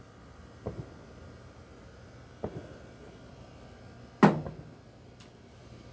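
A man drinking from a glass beer bottle: a couple of soft gulps, then one sharp, loud knock about four and a half seconds in, with a fainter click after it.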